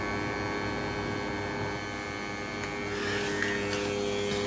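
Airbrush compressor left running, a faint steady electric hum that grows slightly stronger about three seconds in. A single light tick about three and a half seconds in.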